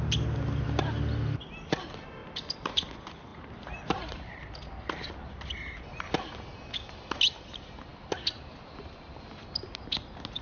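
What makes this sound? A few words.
tennis ball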